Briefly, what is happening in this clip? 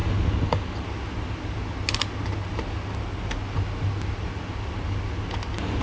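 Scattered light clicks and taps of hands seating an auto-darkening filter cartridge in a plastic welding helmet shell and handling its small screws and washers, a few sharper knocks among them, over a steady low hum.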